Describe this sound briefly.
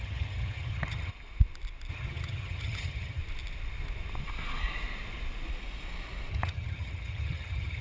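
Sea washing below the cliff and a low rumble of wind on a head-mounted camera's microphone, with a few sharp knocks against the rock.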